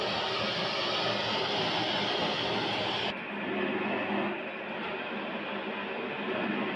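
Gas blowtorch roaring steadily as it singes a whole chicken, then after an abrupt cut about three seconds in, a steady mechanical running noise from a stainless-steel chicken cutting machine as chicken is cut at it.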